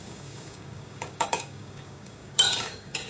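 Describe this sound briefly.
Metal ladle stirring stevia leaves boiling in water in a metal pot, clinking and scraping against the pot's side: a string of separate clinks.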